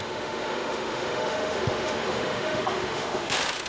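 A steady mechanical hum like a running engine, with a single sharp knock about two seconds in. A short, loud clatter of impacts comes near the end, as the hum stops.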